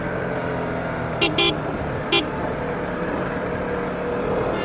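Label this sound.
motorcycle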